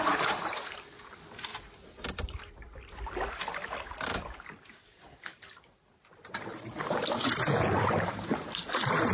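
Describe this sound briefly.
Canoe being paddled.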